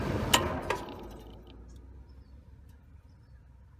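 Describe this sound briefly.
Rheem outdoor condenser unit running steadily.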